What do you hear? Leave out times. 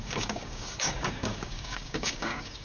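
A metal door latch worked by hand.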